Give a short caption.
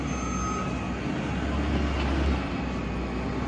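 WOLF WL825 wheel loader's Yunnei Euro V diesel engine running steadily while the loader digs into a soil pile and fills its bucket.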